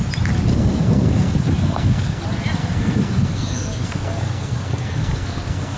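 A horse's hooves cantering on a sand arena: dull, uneven hoofbeats.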